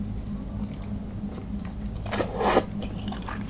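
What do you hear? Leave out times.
Close-miked chewing of a mouthful of panta bhat, soaked rice in its water, with many sharp crunches and wet mouth clicks. There are a few longer wet sounds, and fingers squelch through the watery rice in a clay bowl.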